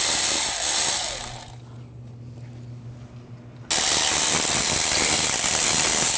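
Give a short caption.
Cordless electric ratchet with a 10 mm socket, spinning exhaust manifold nuts off their studs.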